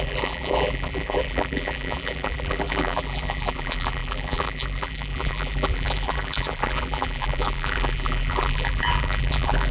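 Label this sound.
eating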